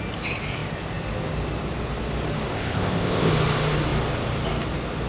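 Street traffic: a motor vehicle's engine running close by, a steady low hum that grows louder about three seconds in and eases off near the end. A light clink is heard about half a second in.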